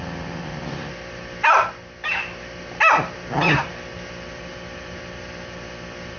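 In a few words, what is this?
dog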